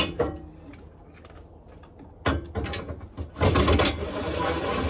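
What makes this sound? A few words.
cordless drill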